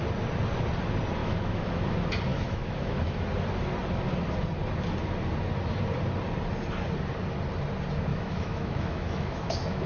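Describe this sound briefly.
Cabin noise of a MAN Lion's City A22 Euro 6 city bus under way: a steady low engine and drivetrain drone mixed with tyre and road noise on a wet road. A few sharp clicks and rattles from the cabin fittings are heard now and then.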